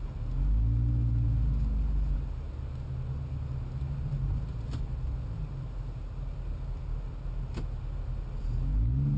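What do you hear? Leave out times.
Jeep Wrangler's engine working along a rough dirt trail, its pitch rising and falling as the throttle is opened and eased.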